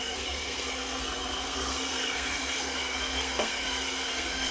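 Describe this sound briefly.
Electric hand mixer running steadily with a whine and hum, beating eggs into creamed butter and sugar.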